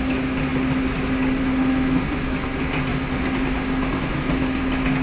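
3D printer printing: a steady motor whine over a constant hum, wavering briefly in pitch about two seconds in.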